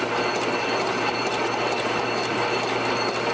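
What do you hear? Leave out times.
High-speed reverse-twist barbed wire machine running steadily: a dense, fast mechanical clatter from its gears and barb-wrapping mechanism, with a steady high whine over it.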